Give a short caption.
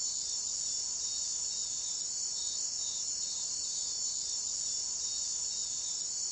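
Crickets chirping in a dense, unbroken, high-pitched chorus.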